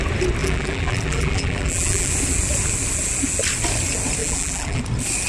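Steady rumble of wheels rolling over pebble-textured paving, with a high, steady hiss that comes in about one and a half seconds in and drops out briefly near the end.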